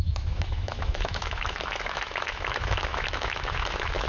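Crowd applause: many hands clapping in a dense, irregular patter that starts a fraction of a second in.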